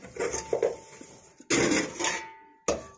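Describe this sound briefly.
Steel pots and bowls clanking and scraping on a concrete floor in a string of irregular bursts, some leaving a brief metallic ring.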